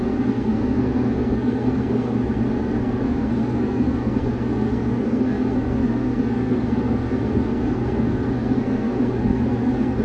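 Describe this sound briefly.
Steady low mechanical hum running unchanged.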